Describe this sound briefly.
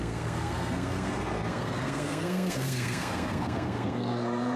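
Audi RS3's turbocharged 2.5-litre five-cylinder engine accelerating hard several times. The revs climb and drop at gear changes.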